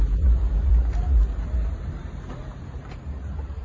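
Wind buffeting a phone's microphone: a loud, uneven low rumble, strongest in the first two seconds and easing after that.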